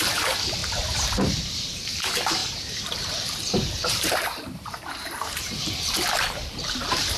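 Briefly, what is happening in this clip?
Water splashing and sloshing around a small boat moving on a river, in irregular strokes over a steady high hiss.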